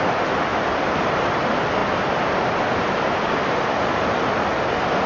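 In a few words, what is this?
flowing water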